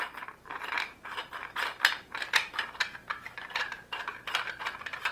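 Irregular clicks, rattles and scraping from a ball-joint speaker wall-mount bracket being handled, a few clicks a second, as its threaded ball piece is turned by hand and screwed into the bracket base.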